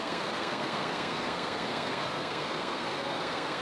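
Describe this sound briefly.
Mountain stream water running over a shallow riffle.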